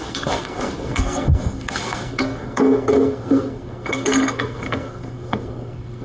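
Scattered light clinks and taps of a dirt bike's metal exhaust pipe being handled, with a low steady hum starting about one and a half seconds in.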